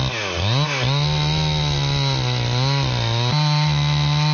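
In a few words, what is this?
chainsaw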